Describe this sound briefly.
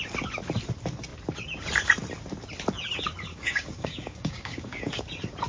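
A small flock of white broiler chickens calling, with many short, overlapping calls scattered throughout.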